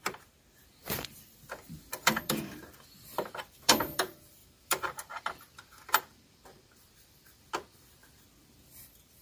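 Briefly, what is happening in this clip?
Steel open-end spanners clicking and clinking against a brake-line union nut and hose fitting as the nut is tightened in short strokes.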